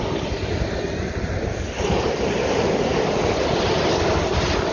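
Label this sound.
ocean waves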